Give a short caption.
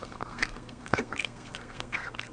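Short-haired chihuahua gnawing a crunchy dried duck leg treat: irregular crunching and cracking bites, in uneven runs with several louder clusters.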